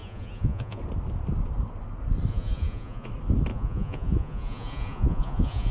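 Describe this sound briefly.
Spinning reel cranking and clicking while a largemouth bass is fought on a bent rod, over uneven wind rumble on the microphone.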